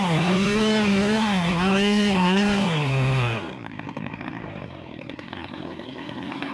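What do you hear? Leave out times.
Husqvarna 572XP two-stroke chainsaw running at high revs, its pitch swinging up and down.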